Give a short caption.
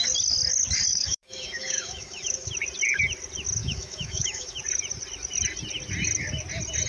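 Insects chirping in a steady, high, pulsing chorus, with scattered bird chirps and calls.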